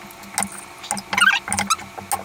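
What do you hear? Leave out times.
Shine Muscat grapes being cut in half with a serrated knife on a ceramic plate, with the halves set down: a string of small crisp clicks and taps.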